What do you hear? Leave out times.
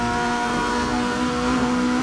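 Onboard engine sound of a Kia GTS race car at race pace.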